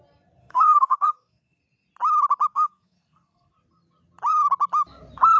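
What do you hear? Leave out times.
Zebra dove (perkutut) cooing.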